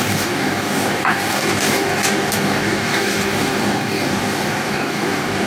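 Steady hum of a kitchen ventilation fan with a constant tone in it, with a few sharp clicks and knocks, the loudest about a second in.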